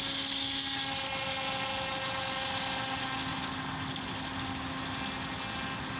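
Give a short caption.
Rimfire 2400 kV brushless electric motor spinning the propeller of an RC snowmobile: a steady buzzing whine with several tones that shift a little in pitch as the throttle changes.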